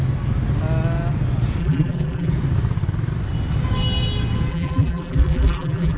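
Busy street traffic: motorcycle and car engines running in a steady low rumble, with a vehicle horn sounding for about a second near the middle.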